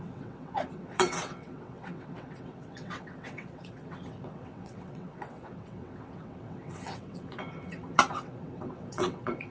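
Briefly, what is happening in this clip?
A metal spoon clinking and scraping against a plate and a pan while scrambled egg and tomato are scooped up and eaten, a handful of sharp, briefly ringing clinks among quieter scrapes, over a steady low hum.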